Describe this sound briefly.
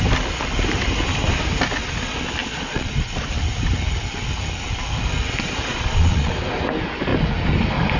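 YT Decoy 29 electric mountain bike descending a dirt and rocky singletrack at speed: tyres rolling over dirt and stones, with frequent short clicks and knocks as the bike rattles over bumps, under steady wind noise on the microphone.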